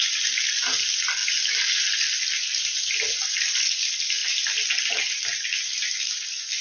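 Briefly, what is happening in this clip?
Pomfret pieces shallow-frying in oil in a nonstick pan: a steady hissing sizzle, with light taps and scrapes of a wooden spatula as the fried fish is lifted out.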